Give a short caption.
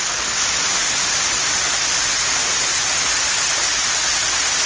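Small waterfall pouring over a stone-block wall into a pond: a steady, even rush of falling water.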